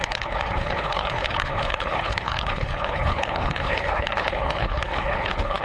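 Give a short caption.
Steady wind rush over a bike-mounted action camera's microphone, mixed with the rumble of road-bike tyres on tarmac, while riding at speed in a group.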